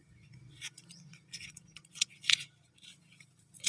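Dry bamboo leaves and twigs crackling and snapping as a hand pushes through the base of a thorny bamboo clump: a few short, sharp, irregular clicks, the loudest about two and a half seconds in and just before the end.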